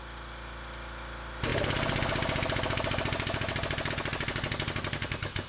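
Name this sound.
bottle jack pump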